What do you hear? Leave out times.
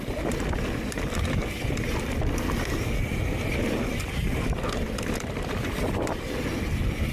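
Mountain bike ridden fast on a dirt trail: heavy wind noise on the microphone over tyre rumble, with frequent rattles and knocks from the bike.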